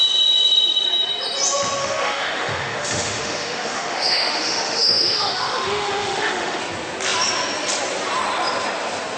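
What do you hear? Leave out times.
Basketball bouncing on a wooden gym floor in a large, echoing hall.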